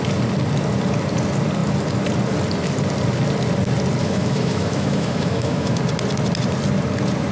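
Minced-meat patties frying in oil in a pan, a faint steady sizzle, with a few sharp ticks, one about halfway through and two more shortly after.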